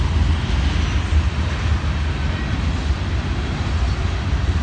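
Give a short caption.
Freight train of oil tank cars rolling past, a steady low rumble of wheels on rail.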